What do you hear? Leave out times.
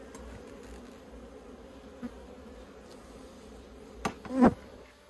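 Honey bees buzzing in flight around a closed-up hive, a steady wavering drone.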